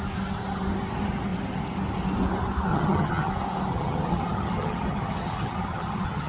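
Ford police SUV driving away down the road, its engine and tyre noise steady and moderate.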